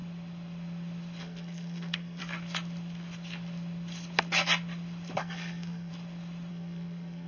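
A kitten chewing and pulling at a cardboard box and a frayed sisal rope, making short crackling scrapes in two bunches, the loudest about four and a half seconds in.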